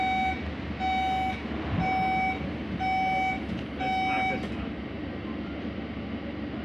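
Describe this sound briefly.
KL Monorail door-closing warning beeps at a station stop.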